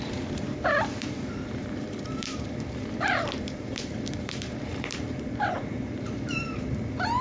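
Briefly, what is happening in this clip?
Domestic cat purring steadily, with about ten short, sliding meows scattered through.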